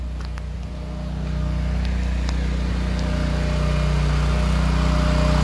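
Honda-powered portable generator running steadily on natural gas while carrying a whole house's load, central air conditioner included. Its engine hum grows louder from about a second in.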